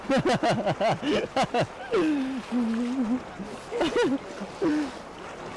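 Several people's voices calling out and talking loudly, with one long, wavering call held for over a second about two seconds in, over a steady rushing noise of flowing floodwater.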